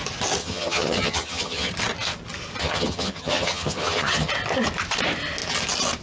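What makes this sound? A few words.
wrapping paper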